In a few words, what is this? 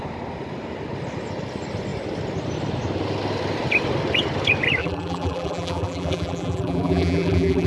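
bulbul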